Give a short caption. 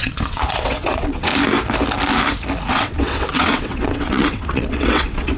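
Close-miked chewing of crispy fried food: a dense, irregular run of crunches and wet mouth sounds.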